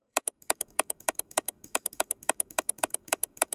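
A small push-button switch clicked rapidly over and over, about seven sharp clicks a second, some in quick press-and-release pairs.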